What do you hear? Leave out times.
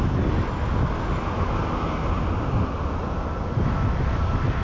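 Strong gale wind buffeting the microphone: a continuous loud rush with a heavy, gusting low rumble.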